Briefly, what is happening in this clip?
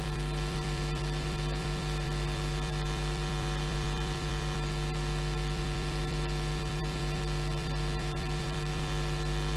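Steady electrical mains hum: a constant low buzz with a stack of higher overtones, with no engine or track sound heard over it.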